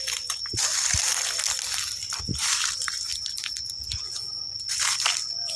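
Irregular crunching and rustling of dry leaves, straw and foliage as someone moves through the plants, over a faint steady high-pitched tone.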